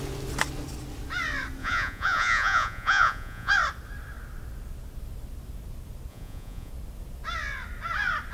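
A crow cawing: a quick run of harsh caws, a pause of about three seconds, then a second run.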